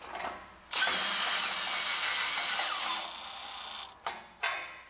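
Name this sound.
cordless drill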